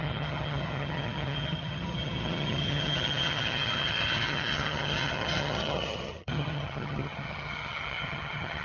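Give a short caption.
Narrow-body twin-jet airliners taking off one after another at full thrust: a steady jet roar that swells as each plane passes, with a high fan whine that slowly falls in pitch.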